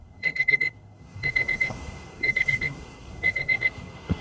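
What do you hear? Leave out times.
Small alarm clock going off.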